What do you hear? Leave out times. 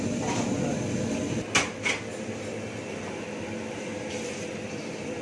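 Dishes and utensils clinking in a commercial kitchen over a steady background hum.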